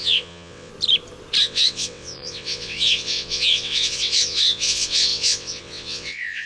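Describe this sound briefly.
Songbirds singing in a busy chorus of quick, high chirps and trills. It is made of separate recordings joined together.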